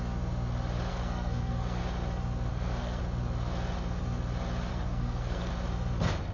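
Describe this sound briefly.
Bryant 3-ton air conditioner condenser unit running, its compressor and fan giving a steady loud mains-frequency hum.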